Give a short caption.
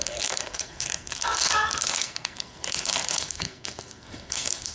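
Foil wrapper of a Pokémon trading card booster pack crinkling and tearing as it is pulled open by hand.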